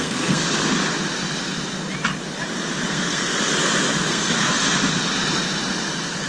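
Small waves washing onto a sandy beach: a steady surf hiss that swells a little midway, with a brief sharp sound about one and a half seconds in.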